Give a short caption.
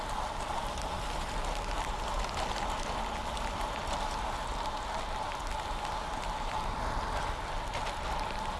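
Bicycle ridden on a rain-wet road: steady hiss of the tyres on wet pavement and a low rumble of wind across the microphone.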